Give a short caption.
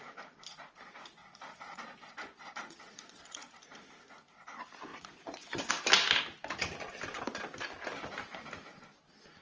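Cocker spaniel panting with excitement.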